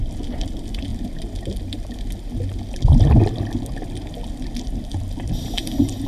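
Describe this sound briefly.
Underwater ambience from a scuba diver's regulator.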